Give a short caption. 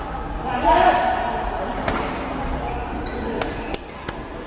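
Badminton rackets striking a shuttlecock: sharp, irregular cracks echoing in a large indoor hall.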